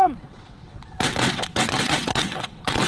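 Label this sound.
snow goose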